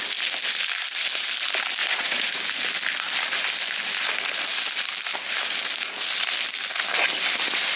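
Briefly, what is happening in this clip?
Plastic bubble-wrap packaging being cut open and pulled off a box by hand: a dense, continuous crinkling and crackling of plastic.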